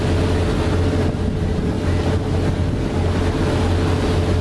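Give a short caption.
A boat's engine running steadily with a constant low hum, with wind on the microphone.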